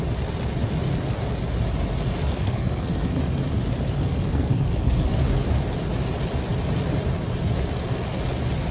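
Heavy rain falling on a car's roof and windshield, heard from inside the car: a steady dense hiss over a deep low rumble.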